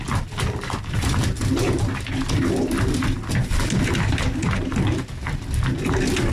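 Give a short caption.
A flock of South German Monk pigeons cooing while feeding, with many quick clicks of beaks pecking grain against a wooden trough. One louder thump comes late on.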